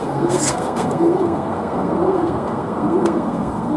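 Domestic pigeon cooing, a low rising-and-falling coo repeated about once a second, with a few light clicks.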